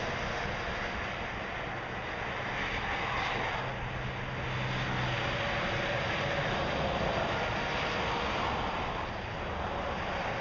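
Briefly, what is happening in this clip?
Steady rushing noise that swells and eases slightly but never stops, like a traffic or surf ambience.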